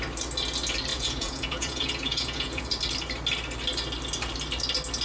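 Whey dripping from fresh ayib curds through a fine-mesh tea strainer as the cheese drains dry, in small irregular drips.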